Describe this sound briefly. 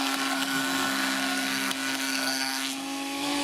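Parkside PADM 1250 planer-thicknesser running while a board is fed across its jointer cutterhead: a loud, steady machine whine with planing noise.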